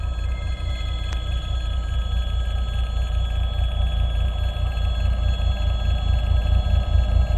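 ChME3 diesel shunting locomotive approaching at the head of a freight train, its engine a low rumble growing steadily louder. A steady high bell-like ringing of several tones runs over it, with one brief click about one and a half seconds in.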